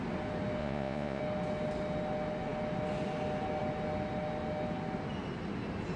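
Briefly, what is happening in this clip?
Electric train on the Airport Railroad (AREX) line beginning to pull out of an underground station behind platform screen doors: a steady rumble.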